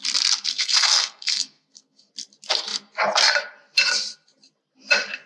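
Foil wrapper crinkling and tearing in short bursts as it is peeled off a block of cream cheese, then several knocks and scrapes of a spoon against a glass mixing bowl, some with a brief ring.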